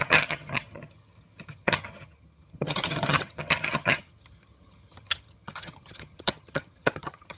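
A deck of oracle cards shuffled by hand: bursts of flicking, fluttering card edges, the longest lasting about a second from three seconds in, then a run of short sharp clicks near the end.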